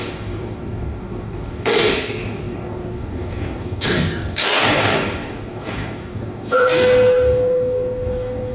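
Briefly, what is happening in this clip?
Percussion ensemble playing sparse, isolated unpitched sounds.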